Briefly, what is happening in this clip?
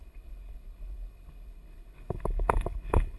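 Mountain bike riding down a dirt forest trail: a steady rumble of wind on the microphone.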